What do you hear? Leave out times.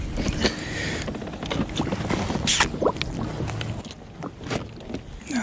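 Fishing gear knocking and clicking against a plastic fishing kayak as the rod and landing net are handled.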